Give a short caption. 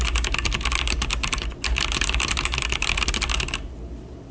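Stock, unmodified Leaven K550 budget mechanical keyboard being typed on fast and steadily.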